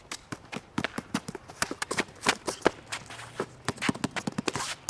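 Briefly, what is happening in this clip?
A basketball player moving on a paved court.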